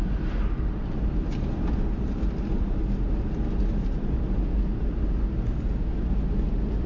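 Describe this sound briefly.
Vehicle driving along a road: a steady low rumble of engine and tyre noise that holds an even level throughout.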